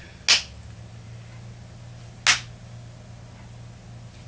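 Sharp finger snaps, evenly spaced about two seconds apart: two clear ones and a third right at the end.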